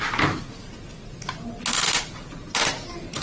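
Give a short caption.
Irregular plastic clicks and rubbing from fibre-optic leads being pressed into the routing clips of a plastic optical splitter box.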